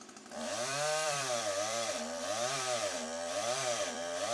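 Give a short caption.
Two-stroke chainsaw engine revved in repeated bursts, its pitch climbing and dropping.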